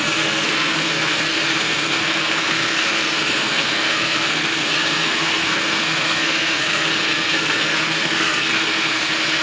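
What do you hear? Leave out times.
DCB high-performance powerboat running flat out at over 100 mph: a steady engine drone under a loud rush of wind and water.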